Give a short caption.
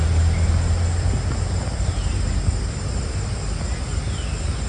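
Outdoor nature ambience.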